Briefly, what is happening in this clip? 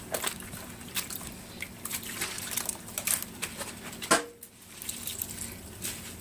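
Chopped waterleaf being washed by hand in a bowl of water in a stainless-steel sink: steady sloshing and splashing as handfuls are squeezed out into a plastic colander, washing off the leaves' slime.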